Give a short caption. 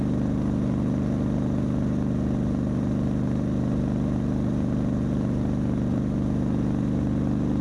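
Triumph Scrambler 1200 XC's parallel-twin engine running at steady revs while the motorcycle cruises, its note holding constant with no revving up or down.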